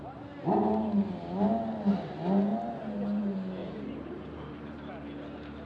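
A person's voice calling out loudly for about two seconds, over steady background noise, followed by a steady hum.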